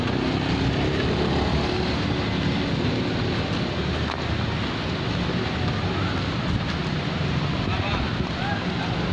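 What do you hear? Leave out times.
Street traffic from passing cars and motorbikes, a steady low rumble, with wind buffeting the camera's microphone.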